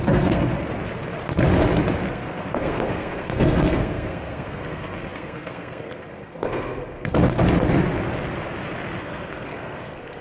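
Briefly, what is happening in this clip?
Daytime aerial fireworks.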